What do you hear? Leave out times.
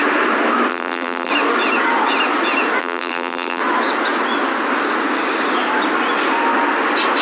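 Outdoor ambience.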